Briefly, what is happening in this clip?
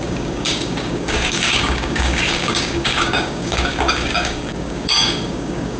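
Kitchen tongs clinking and scraping against glass mixing bowls as chicken wings are tossed in sauce.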